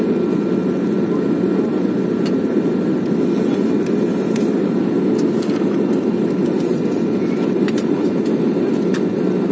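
Jet airliner cabin noise heard at a window seat: the steady, dense rumble of the engines and airflow during descent, with a few faint steady whine tones above it.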